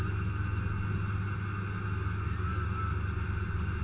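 A lifted S-10 ZR2's engine idling steadily, heard close up through a camera mounted on its hood.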